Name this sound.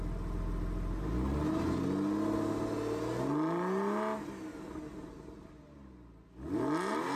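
car exhaust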